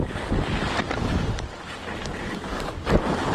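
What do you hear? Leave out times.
Skis hissing and scraping over packed, chopped snow, swelling and easing with the turns, with wind rumbling on the microphone and a few sharp knocks.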